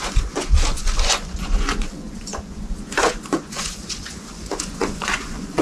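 Slow, careful footsteps: faint, irregular soft clicks and scuffs, with a low rumble near the end.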